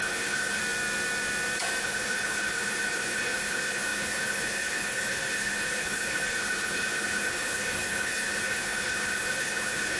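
Steady electrical hum and hiss, with a high whine that wavers slightly in pitch; a single sharp click about one and a half seconds in.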